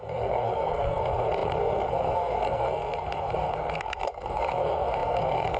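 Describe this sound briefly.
Steady rushing wind and road noise on a bicycle-mounted camera's microphone while riding in a racing pack, with a few brief knocks.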